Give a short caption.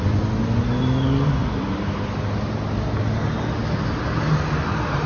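City street traffic: a vehicle engine runs with a steady low drone.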